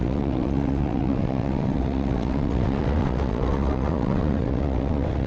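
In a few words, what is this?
traffic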